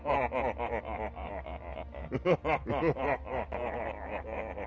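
Exaggerated villain's laughter: a voice cackling in quick repeated 'ha' syllables that rise and fall in pitch, without a break.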